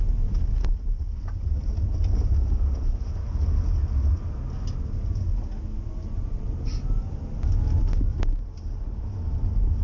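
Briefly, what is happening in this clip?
Inside the cabin of a BMW 3 Series (E46) on a wet road: a deep engine and road rumble, with the engine note rising and falling as the revs change, and a few sharp clicks.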